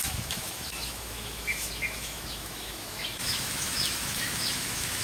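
Outdoor ambience with a bird giving short, falling chirps, about two or three a second after a few seconds, over a steady background hiss. A brief crackle comes right at the start.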